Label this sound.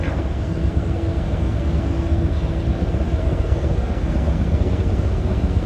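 locomotive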